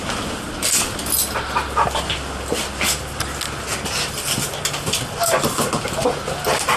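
A bomb-detection dog panting and sniffing in short, quick, irregular bursts as it searches.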